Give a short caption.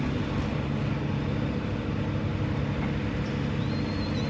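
John Deere farm tractor's diesel engine working steadily under load as it drags a weight-transfer sled.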